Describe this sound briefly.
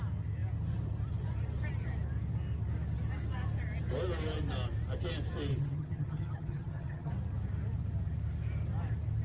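Demolition derby cars' engines running together in a steady, loud low rumble. Crowd voices carry over it.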